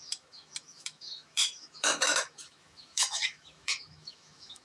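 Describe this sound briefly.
Steel spoon clinking against drinking glasses and a bowl as pieces are spooned into the drinks.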